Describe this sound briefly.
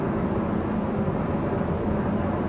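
A steady low rumble with no breaks or sudden events.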